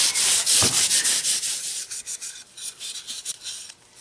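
Scotch-Brite abrasive pad scrubbed in quick back-and-forth strokes over anodized aluminium rifle parts, a scratchy rubbing that is loud for about two seconds and then quieter. The parts' finish is being scuffed dull so the spray coating will adhere.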